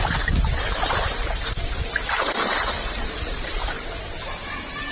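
Pond water sloshing and splashing around people wading waist-deep as they grope along the bottom for snails, with two louder swishes, one at the start and one about two and a half seconds in, then quieter.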